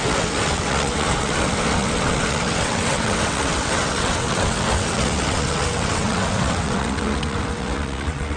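A passenger boat's engine droning steadily under the hiss of water and wind rushing past the hull. The hiss softens about seven seconds in.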